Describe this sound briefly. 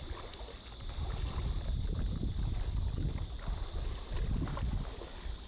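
River water sloshing and swirling around a person wading through deep water, surging with each stride, with wind buffeting the microphone.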